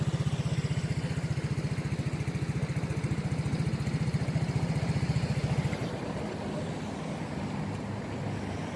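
A motor vehicle engine idling with an even, rapid throb. It becomes quieter about five and a half seconds in and keeps running.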